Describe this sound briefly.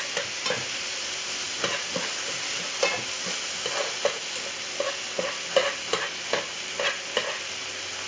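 Food frying with a steady sizzle, over which a utensil clicks and knocks irregularly against the cooking surface as the food is stirred and turned.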